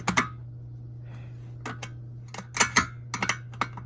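Small metal clicks and clinks of a 10 mm wrench working a stainless steel nut tight on a solar panel mounting bracket bolt, in short clusters of a few clicks. A low steady hum runs underneath.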